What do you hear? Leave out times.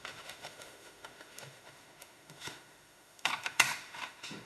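Plastic snap clips of a laptop's bottom cover clicking as the cover is pried loose along its edge: scattered faint ticks.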